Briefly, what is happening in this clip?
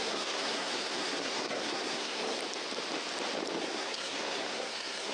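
Tropical-storm weather.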